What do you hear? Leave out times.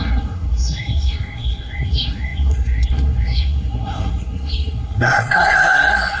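Small birds chirping on and off.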